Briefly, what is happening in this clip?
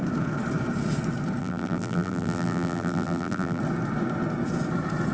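Pellet grill's draft fan running: a steady low rumble with a faint steady whine above it.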